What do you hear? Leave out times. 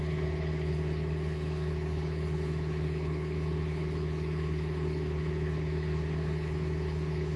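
Motor boat's engine running steadily under way, a constant drone with several steady tones.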